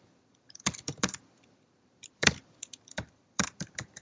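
Computer keyboard typing: separate keystrokes tapped in short irregular clusters while a command is entered.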